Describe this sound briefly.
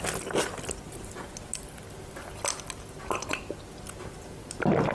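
Close-miked eating of chicken keema noodles: repeated noodle slurps and wet chewing with sharp mouth clicks, in irregular bursts.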